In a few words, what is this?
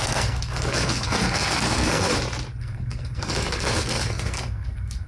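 plastic bag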